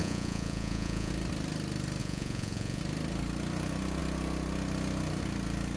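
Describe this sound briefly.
Small petrol engine of a generator running steadily under load.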